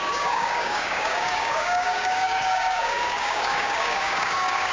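Spectators in a gymnasium clapping and cheering, with voices calling out in drawn-out, wavering shouts over the clapping.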